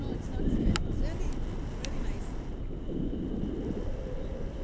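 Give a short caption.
Wind buffeting the microphone of a camera held out from a paraglider in flight: a loud, steady low rumble.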